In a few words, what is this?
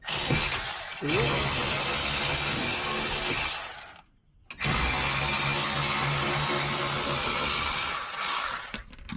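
electric ratchet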